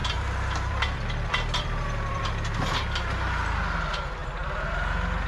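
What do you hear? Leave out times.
Kubota compact tractor engine running steadily with a wavering whine over it, as the tractor works through brush.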